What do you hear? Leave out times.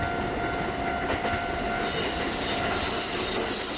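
A Kintetsu electric train passes over a level crossing, its wheels clattering over the rail joints and its motors whining, while the crossing's warning bell rings steadily.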